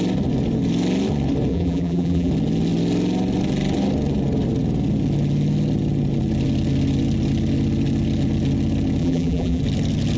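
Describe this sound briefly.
A 1996 Ford F-150's 5.0-litre V8 with an aftermarket camshaft running at idle after a cold start.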